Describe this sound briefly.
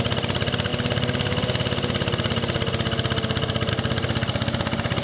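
Portable rice thresher driven by a small engine, running steadily with a constant low hum and a pitched whine that slowly sags and recovers over the threshing noise of the drum.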